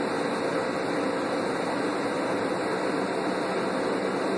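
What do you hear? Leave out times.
Steady interior drone of a New Flyer C40LF transit bus running on its Doosan CNG engine, heard from inside the passenger cabin.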